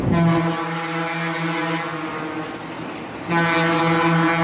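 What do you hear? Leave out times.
Alco RS32 diesel locomotive's horn sounding the grade-crossing signal: two long blasts and a short one.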